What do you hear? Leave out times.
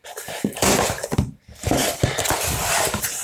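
Cardboard parcel being cut and torn open with a small blade: scratchy cutting and tearing of tape and cardboard in several stretches, with short pauses and a few sharp knocks.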